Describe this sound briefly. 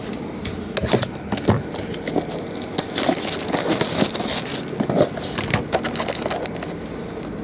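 Plastic shrink wrap and sealed trading-card packs crinkling and tearing as a card box is unwrapped and handled. Scattered sharp clicks and knocks run through it.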